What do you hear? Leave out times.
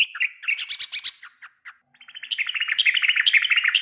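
Female yellow-vented bulbul calling for a male.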